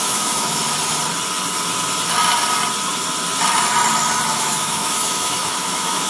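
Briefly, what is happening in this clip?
Band saw running with a steady high hum.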